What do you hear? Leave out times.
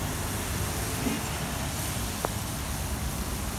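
Road traffic on a wet street: a nearby engine running steadily under the passing cars and vans.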